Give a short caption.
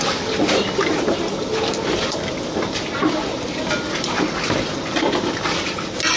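Pot of water at a rolling boil as fresh greens are dropped in from a woven bamboo basket and pushed down with chopsticks, with several light clicks and taps against the metal pot.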